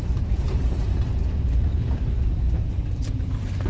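Low, steady rumble of a campervan's engine and road noise, heard from inside the cab while driving.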